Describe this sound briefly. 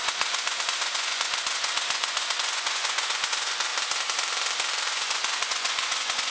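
Rotary spark gap Tesla coil.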